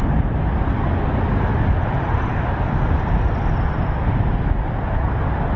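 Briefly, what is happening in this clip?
Steady, loud rushing of wind over an action camera's microphone on a moving bicycle, mixed with the noise of road traffic.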